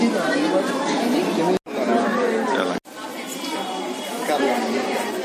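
Indistinct chatter of several people talking at once, broken by two abrupt cuts about one and a half and two and a half seconds in.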